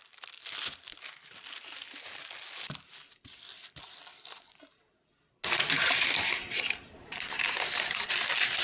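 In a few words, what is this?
plastic wrap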